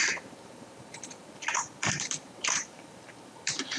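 A few faint, scattered clicks of a computer keyboard and mouse.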